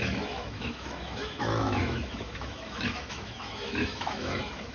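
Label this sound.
pigs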